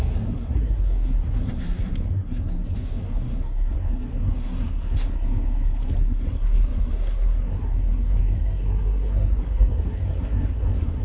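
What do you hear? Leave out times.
Road and engine noise inside a moving car's cabin.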